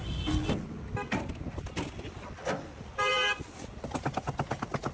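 Street traffic with one short vehicle horn honk about three seconds in. A quick run of sharp clicks or taps follows, several a second, near the end.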